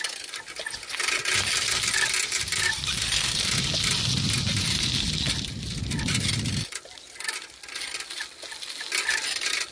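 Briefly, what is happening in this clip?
Handling and walking noise from a handheld camera microphone outdoors: irregular light knocks and rustles.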